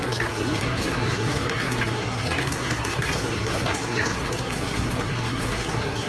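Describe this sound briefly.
Water running steadily through a blue bowl gold concentrator, swirling around the bowl with many small splashes and trickles, over a faint steady hum.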